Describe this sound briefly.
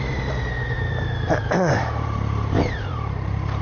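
A Triumph Street Triple R's three-cylinder engine, heard from the rider's seat, runs steadily under throttle.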